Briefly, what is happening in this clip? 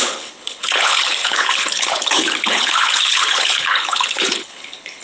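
Water sloshing and splashing in a metal basin as whole raw chickens are washed by hand and lifted out dripping, in irregular bursts with short pauses.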